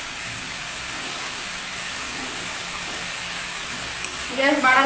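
Chopped banana blossom and potato frying in hot mustard oil in a steel kadai while being stirred with a spatula: a steady sizzling hiss. Near the end a short, high, pitched voice-like sound comes in over it.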